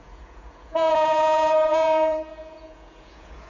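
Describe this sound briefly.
Three CC 202 diesel-electric locomotives heading a Babaranjang coal train.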